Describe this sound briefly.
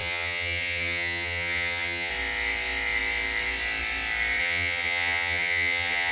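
Electric dog grooming clippers running steadily with an even hum while clipping the dog's coat.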